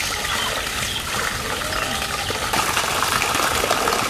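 A steady stream of water gushing and splashing over raw whole broiler chickens as they are rinsed and rubbed by hand in a metal platter.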